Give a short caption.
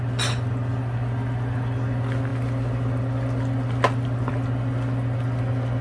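A ladle stirring soup in a large pan and knocking against it.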